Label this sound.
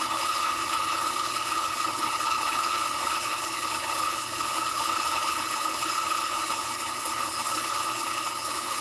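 coffee grinder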